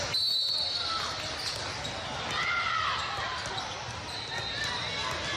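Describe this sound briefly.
Live basketball play on an indoor sport-tile court: a basketball bouncing as it is dribbled, short high sneaker squeaks now and then, and indistinct calling from players and spectators.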